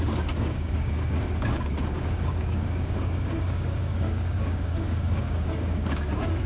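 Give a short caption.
Side-by-side off-road vehicle driving on a bumpy dirt track, heard from inside the cab: a steady low engine drone with scattered knocks and rattles.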